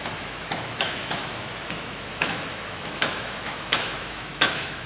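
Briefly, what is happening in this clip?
Hand tools knocking and scraping on a concrete floor as it is chipped and scraped clean of debris.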